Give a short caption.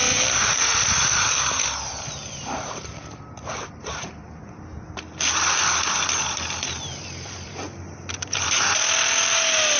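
Electric drill boring into a concrete slab.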